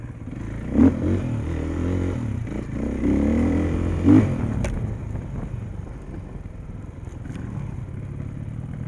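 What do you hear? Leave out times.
KTM 450 dirt bike's single-cylinder four-stroke engine running under the rider, its pitch rising and falling with the throttle.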